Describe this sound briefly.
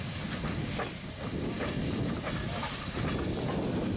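Essex Terminal Railway No. 9, a 1923 Montreal Locomotive Works 0-6-0 steam switcher, running past close by with a steady hiss of steam and the rumble and clatter of its wheels and running gear.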